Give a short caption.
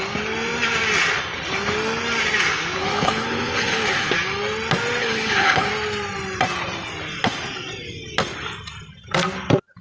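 A curved machete striking and splitting green bamboo.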